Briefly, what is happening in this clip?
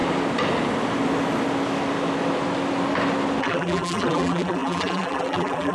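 Hammer blows struck at irregular intervals, about a dozen sharp knocks, over the steady drone of diesel engines from concrete mixer trucks and a concrete boom pump running on the site.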